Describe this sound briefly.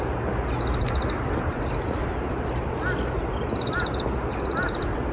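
Birds calling over and over in short, high chirps.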